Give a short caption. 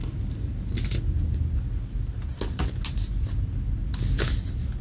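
Plastic shrink wrap being torn open and peeled off a vinyl LP jacket.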